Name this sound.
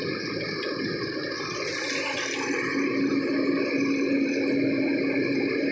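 rice mill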